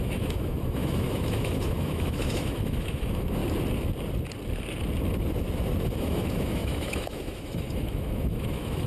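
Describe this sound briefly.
Steady rush of wind on a helmet-mounted action camera's microphone, mixed with tyres rolling over dirt and loose rock as a mountain bike descends a downhill trail at speed.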